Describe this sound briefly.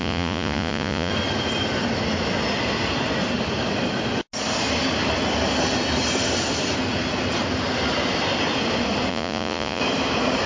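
Double-stack intermodal freight train's cars rolling past at close range: steady noise of steel wheels on the rails.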